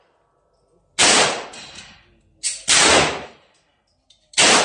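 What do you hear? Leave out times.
Glock 19 9 mm pistol firing about fourteen shots at an uneven pace.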